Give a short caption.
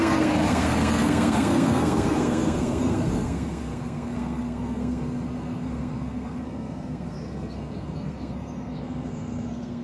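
Rear-loader garbage truck driving past and pulling away, its diesel engine running with a steady droning tone.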